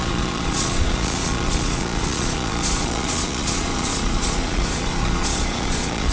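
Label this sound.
spray can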